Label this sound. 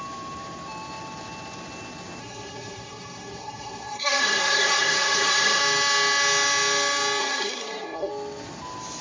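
locomotive horn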